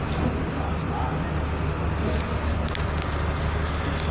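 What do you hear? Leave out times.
Volksbus 17-230 EOD city bus's diesel engine and ride noise heard from inside the passenger cabin.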